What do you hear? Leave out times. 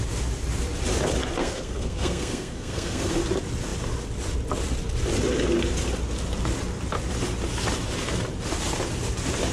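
Plastic trash bags and paper packing rustling and crinkling as gloved hands dig through them, in a continuous run of crackles, with a steady low hum underneath.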